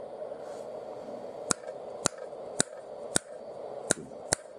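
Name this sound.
clicks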